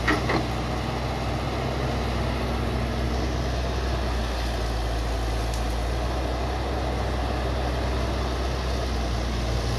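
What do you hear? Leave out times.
Hitachi crawler excavator's diesel engine running at a steady speed while the machine works its arm.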